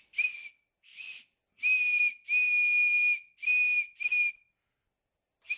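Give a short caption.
Homemade deer antler whistle blown in a string of short, high-pitched test blasts as its tone is fine-tuned. The first blasts are breathy and airy.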